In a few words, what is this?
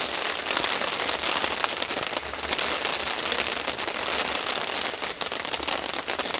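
rain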